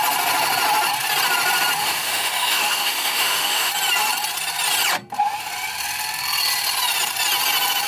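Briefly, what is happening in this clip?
A 14-inch Hitachi chop saw's universal motor, run slow at about 700 RPM off a battery pack, driving a toothed cold-cut blade through 1/8-inch-wall, 1.5-inch square metal tubing: a steady motor whine under the scraping and grinding of the teeth biting the metal.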